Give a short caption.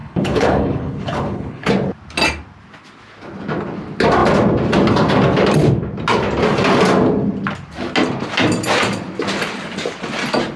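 Irregular knocks, rattles and scrapes of plastic and sheet metal as an old bypass humidifier is pulled off a furnace duct and handled.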